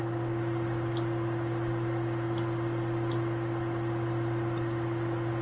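Computer mouse clicking four times, faintly, over a steady low background hum.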